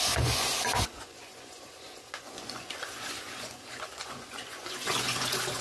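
A wooden spatula stirs chicken and potatoes frying in a metal pot, with sizzling and three knocks against the pot; this cuts off abruptly about half a second in. Near the end, water splashes as hands wash spinach leaves in a basin.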